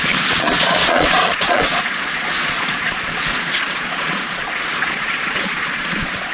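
Bare hands scratching and scraping through loose soil and fine roots while digging out a truffle hole, irregular for about two seconds. It then fades to a faint steady hiss.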